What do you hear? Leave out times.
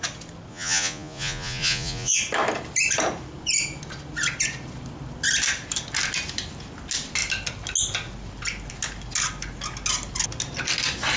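Socket ratchet on an extension clicking in quick runs as spark plugs are turned in the cylinder head, with squeaks among the clicks.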